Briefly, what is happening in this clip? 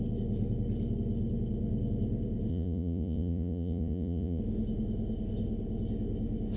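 A low steady hum.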